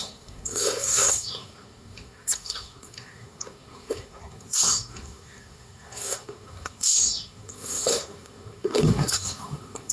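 Close-up chewing and mouth sounds of a person eating a rice-and-curry meal, coming in short bursts with a few sharp clicks; the loudest clicks fall about four and a half and six and a half seconds in.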